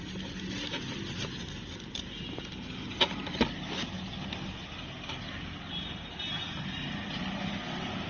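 Hamsters scrabbling over dry food pellets and newspaper, with two sharp clicks about three and a half seconds in, over a steady low background rumble.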